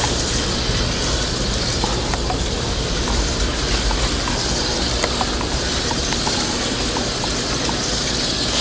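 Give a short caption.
HO-scale slot cars running laps on a plastic track: a steady high whirring hiss of their small electric motors and pickups on the rails, with a few sharp clicks.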